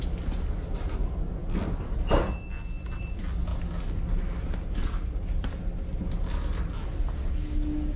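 Inside an S-train carriage: a steady low rumble with scattered knocks, clicks and rattles from bicycles being wheeled in and parked. A short high beep sounds about two seconds in, and a lower steady tone comes near the end.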